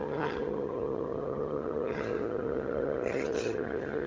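Steady background rumble and hiss, with a few short faint rustles.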